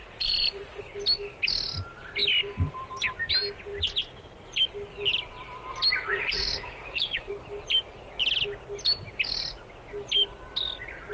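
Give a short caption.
Wild birds chirping.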